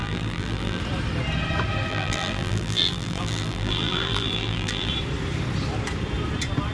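Street traffic rumble with several vehicle horns honking, over background voices. Sharp metal clicks of a spatula on the steel griddle come every so often.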